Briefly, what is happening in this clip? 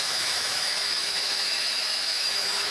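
Handheld electric angle grinder with an abrasive cut-off disc cutting through steel reinforcing bar: a loud, steady grinding with a high whine.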